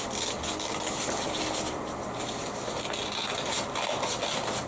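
Scissors cutting out a paper pattern: a run of faint, quick, irregular snips, with the paper rustling.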